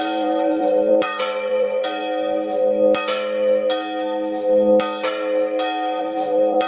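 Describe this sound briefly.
Two small church bells cast by the Marinelli foundry of Agnone, swung in a full peal ('distesa'). Their strokes overlap in a continuous, loud ringing.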